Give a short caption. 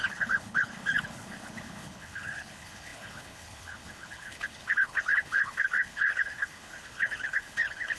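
European bee-eaters calling: repeated bursts of rapid, trilled calls that come and go, several birds together at times.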